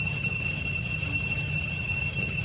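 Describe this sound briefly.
Steady, high-pitched insect drone, typical of cicadas in a tropical forest, holding two even shrill pitches throughout, over a low steady rumble.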